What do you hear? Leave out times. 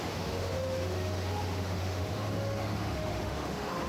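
Ambience of a busy indoor exhibit hall.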